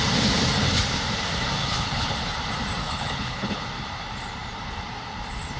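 Freight train of empty box wagons receding along the line, the rumble of wagon wheels on the rails fading steadily as it draws away.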